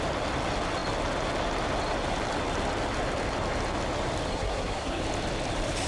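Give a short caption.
City traffic on a snowy street: a steady wash of cars and taxis driving past on slushy road.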